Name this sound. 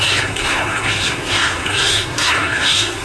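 spoon stirring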